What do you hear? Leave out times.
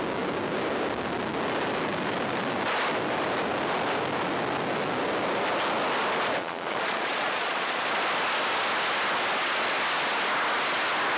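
Steady drone of a de Havilland Beaver's nine-cylinder Pratt & Whitney R-985 radial engine and propeller in cruise, heard in the cabin.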